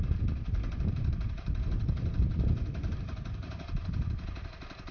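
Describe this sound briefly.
Honda GX160 single-cylinder four-stroke engine on a walk-behind power trowel running steadily at idle.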